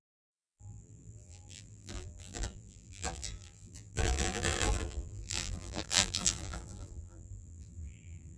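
Scattered knocks, scrapes and rustling of a wet kitten being pulled out from under a broken concrete drain slab, loudest for about a second near the middle; a brief dead silence near the start.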